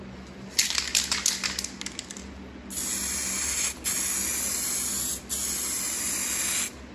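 Aerosol rattle can of clear coat: a quick burst of sharp rattling as the can is shaken, then a steady spray hiss for about four seconds, broken twice by short pauses.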